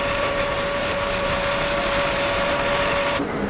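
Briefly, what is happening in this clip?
Machinery running: a steady hum with a constant whine.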